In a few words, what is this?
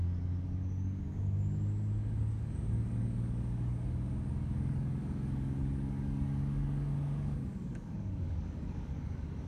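diesel truck engine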